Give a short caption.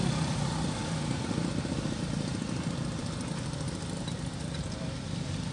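Car driving along a road, heard from inside the cabin: a steady low rumble of engine and tyres.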